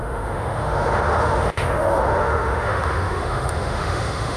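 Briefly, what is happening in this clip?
Turbofan jet engines of DHL cargo jets moving along the taxiway: a steady roar and low rumble. The engine whine swells and glides in pitch as a jet passes.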